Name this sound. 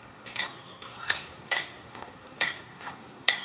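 stirring spoon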